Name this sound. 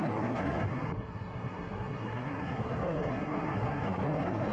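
steam whistle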